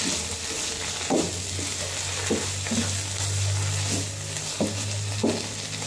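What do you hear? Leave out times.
Spinach with potatoes and green beans sizzling in a non-stick frying pan while a wooden spatula stirs it, knocking and scraping against the pan about a dozen times.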